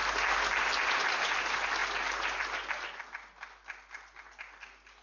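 Audience applauding, the clapping fading away and thinning out to a few scattered claps near the end.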